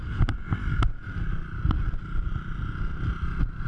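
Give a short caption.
Off-road dirt bike engines.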